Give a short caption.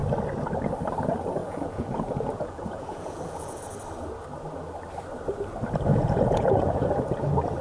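A scuba diver's regulator exhaling, heard underwater.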